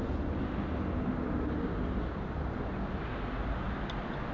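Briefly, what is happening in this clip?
City street traffic: a steady low rumble of passing vehicles.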